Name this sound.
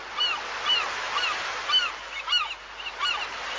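gull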